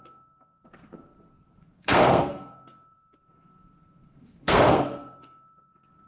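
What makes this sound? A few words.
handgun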